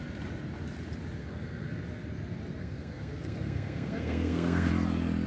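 Road traffic: motor vehicle engines running steadily, with one engine growing louder about three and a half seconds in, as from a vehicle passing close by.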